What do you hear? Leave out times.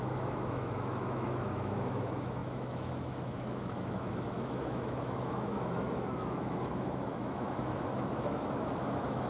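Diesel truck engine running at low speed with a steady low hum, amid street traffic noise.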